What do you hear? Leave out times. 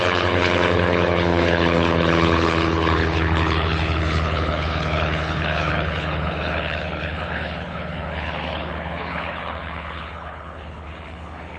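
A Piper L-4 Grasshopper (J-3 Cub) and a Cessna L-19 Bird Dog flying past together, their Continental flat-four and flat-six piston engines and propellers droning.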